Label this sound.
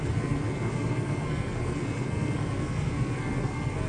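fire truck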